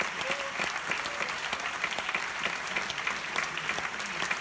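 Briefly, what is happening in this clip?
Theatre audience applauding the cast at a curtain call: dense, steady clapping from many hands.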